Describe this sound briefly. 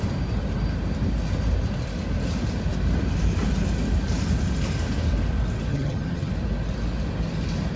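Covered hopper cars of a freight train rolling past at a steady pace: a continuous low rumble of steel wheels on rail.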